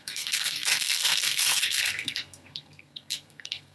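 Crisp crunching and crackling of dry crackers close to the microphone, dense for about two seconds and then thinning to scattered small cracks.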